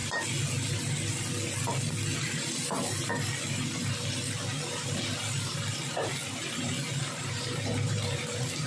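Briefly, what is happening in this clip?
Whole shell-on shrimp frying in a pan with garlic: a steady sizzle, with scattered clicks and scrapes of a utensil against the pan as the shrimp are stirred and turned.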